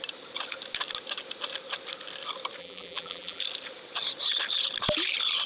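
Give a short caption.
Irregular crackling and clicking picked up by an underwater fishing camera as it sinks on the line.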